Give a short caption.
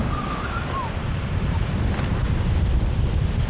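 Rough sea surf breaking and washing over rocks, with strong wind buffeting the microphone.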